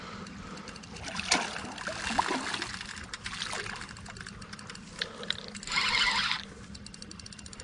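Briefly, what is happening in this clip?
River water at the bank.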